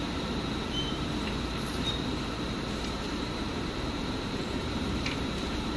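Steady low hum and rumble of room noise, typical of a window-type air conditioner running, with a faint click about five seconds in.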